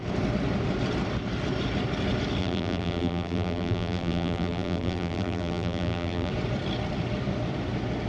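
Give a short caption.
de Havilland Canada DHC-6 Twin Otter's twin Pratt & Whitney PT6A turboprops running steadily with propeller drone as the floatplane taxis on the water.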